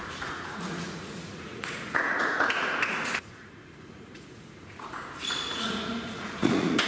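Table tennis rallies: the celluloid ball clicking off the rackets and bouncing on the table. Two louder stretches of noise, each a second or more long, come about two and about six and a half seconds in.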